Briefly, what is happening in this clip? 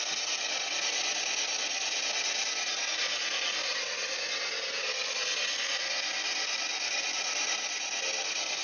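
P-SB7 spirit box sweeping through radio frequencies: a continuous hiss of radio static.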